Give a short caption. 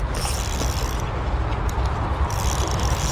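Spinning reel clicking in three bursts as a hooked fish is played, over a steady low rush of flowing water.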